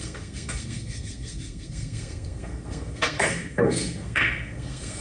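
Pool shot: a cue strikes the cue ball and billiard balls clack together, four sharp clicks within about a second, starting about three seconds in, over quiet room tone.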